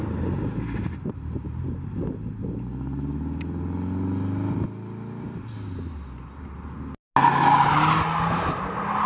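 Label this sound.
car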